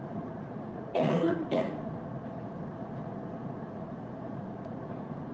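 A person coughing twice in quick succession about one and a half seconds in, the first cough louder and longer than the second, over a steady room hum.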